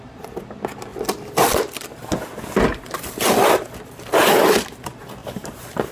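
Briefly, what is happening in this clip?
Fingers picking at the packing tape on a cardboard box with faint scratches.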